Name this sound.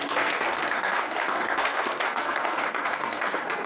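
applause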